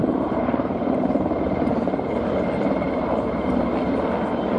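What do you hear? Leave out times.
Four military helicopters flying over in formation.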